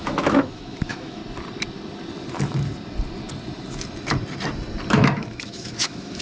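Handling sounds: scattered small clicks and brief rustles of a butter wrapper being peeled off a stick of butter, over a steady low rumble.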